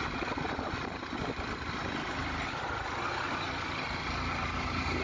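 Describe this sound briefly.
Motorcycle running on the move, mixed with steady wind rushing over the microphone.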